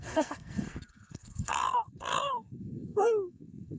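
A crow cawing overhead: several short harsh caws, spaced roughly a second apart.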